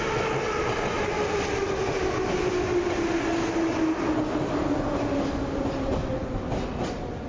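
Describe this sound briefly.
Ezh3 metro train pulling into the station and slowing to a stop: a whine that falls steadily in pitch as it slows.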